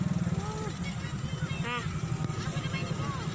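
An engine running steadily close by, a low rumble with a fast even pulse, under scattered voices of people talking.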